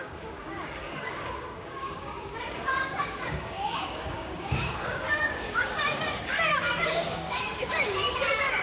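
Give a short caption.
Children playing: several high children's voices talking and calling out over one another, with a few shrill squeals.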